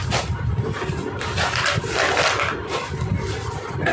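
Woven plastic rice sack rustling and crinkling in irregular bursts as it is handled and smoothed flat on a table.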